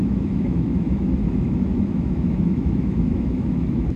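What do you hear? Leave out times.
Cabin noise inside a Boeing 777-300ER taxiing: the steady low rumble and hum of its GE90 engines at low power, with a droning tone underneath.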